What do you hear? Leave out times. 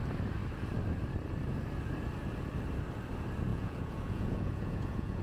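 Motorbike riding along an open road at speed: a steady rush of wind and road noise, with the engine's faint wavering whine.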